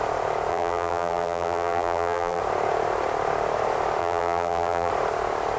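Hanomag R12 tractor's one-cylinder two-stroke D611 diesel running steadily with a dense, rasping pulse. Near the end the sound changes to a slower, distinct pulsing.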